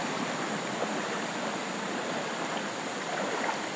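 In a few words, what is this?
stream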